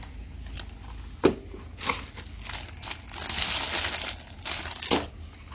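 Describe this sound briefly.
Cardboard toy box and plastic packaging being handled as a toy RC car is unboxed.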